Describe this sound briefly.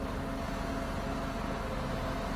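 Iveco Acco side-loading garbage truck's Cursor 9 diesel engine running.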